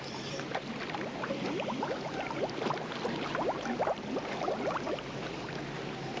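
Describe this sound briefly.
Water sloshing and gurgling around divers standing in the spring, with many short rising bubble-like gurgles over a steady wash of water noise.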